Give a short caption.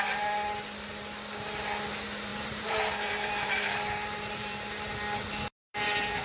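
Small hobby CNC router carving a relief into a wooden board.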